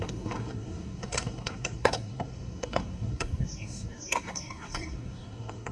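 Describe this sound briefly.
Socket wrench and hand tools clicking and knocking irregularly as bolts are tightened down. A bird chirps short runs of falling notes a few times, over a low steady hum.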